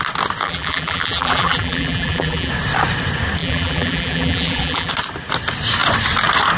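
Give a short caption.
Glossy catalogue pages being turned by hand.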